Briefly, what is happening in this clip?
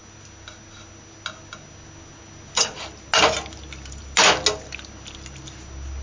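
A metal spoon clicking and scraping against a stainless-steel saucepan.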